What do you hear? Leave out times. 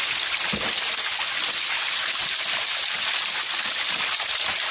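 Hands scraping and scooping wet sand and stones in a shallow muddy streambed, with irregular scrapes, knocks and small splashes.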